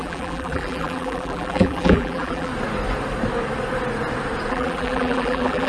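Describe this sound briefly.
Honey bees buzzing steadily at an open hive, a hum that holds one pitch.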